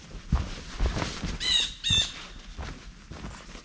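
Footsteps on a dirt forest trail, with a bird giving two short calls about one and a half seconds in, half a second apart.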